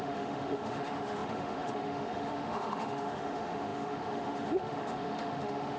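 Steady hum of the International Space Station's cabin fans and equipment, with several steady tones. Over it comes faint toothbrush scrubbing, and a brief rising tone about three-quarters of the way through.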